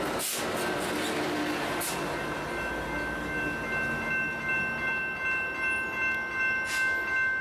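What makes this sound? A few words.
passenger train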